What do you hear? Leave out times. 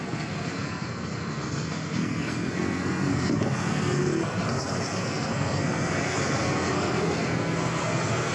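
Road traffic noise.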